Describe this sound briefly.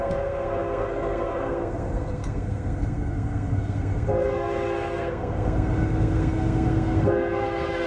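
Multi-chime air horn of an approaching CSX freight locomotive sounding the grade-crossing signal: long, long, short, long, the last blast still sounding as the train reaches the crossing.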